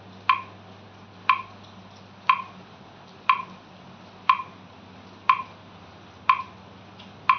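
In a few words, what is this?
metronome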